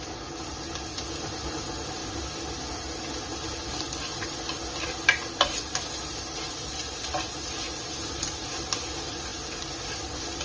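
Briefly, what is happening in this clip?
Diced red onions sizzling in oil in a nonstick pot while a plastic spatula stirs and scrapes them, knocking lightly against the pan a few times. The onions are being sautéed before the garlic is added.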